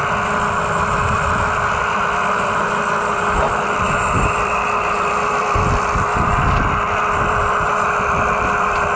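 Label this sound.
boat engine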